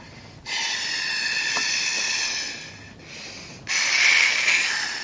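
Breath blown hard through a straw into slime, inflating a slime bubble: a long hissing blow, a short softer one, then a louder blow that trails off.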